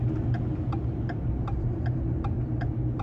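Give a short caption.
A car's road rumble heard from inside the cabin while driving.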